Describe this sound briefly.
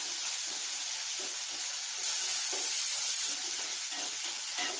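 Onion, tomato and green chilli paste sizzling in hot oil in a nonstick kadhai, while a spatula stirs and scrapes the pan in quick repeated strokes.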